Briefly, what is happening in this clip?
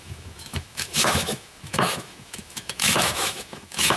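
Chef's knife chopping vegetables on a bamboo cutting board.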